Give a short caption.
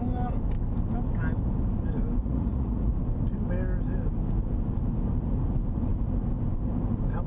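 Steady road and engine noise inside a moving car's cabin at highway speed: a constant low drone with a steady hum. Faint voices come and go at intervals over it.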